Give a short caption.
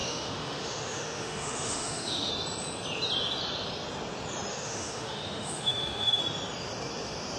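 Birds chirping and calling on and off over a steady, faint hiss of background noise.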